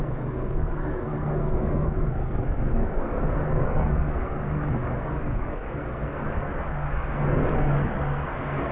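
Avro Lancaster's four Rolls-Royce Merlin V12 piston engines running as the bomber flies past, a steady low hum that grows fuller and louder about seven seconds in as it comes closer.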